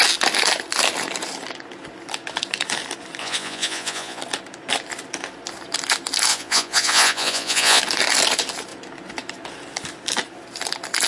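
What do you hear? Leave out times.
Foil trading-card pack wrappers being torn open and crinkled by hand, in bursts of crackling with short pauses between them.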